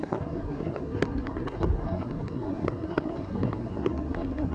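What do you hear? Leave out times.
Tropical-storm wind buffeting the microphone over rushing, splashing storm-surge water and rain on a flooded street.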